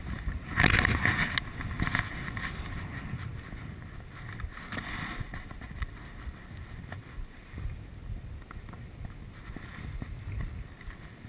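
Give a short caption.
Gusty wind rumbling on an action camera's microphone on the lake bank.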